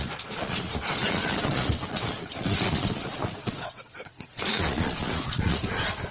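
A pug's excited noises and the scuffing and rustle of bedding as she digs and tears around on a bed in a fit of post-walk zoomies, with a brief lull a little past halfway before a loud burst.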